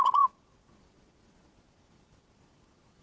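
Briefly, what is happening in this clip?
Zebra dove cooing.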